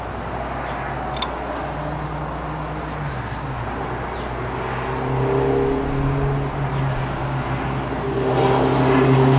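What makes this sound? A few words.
vehicle engine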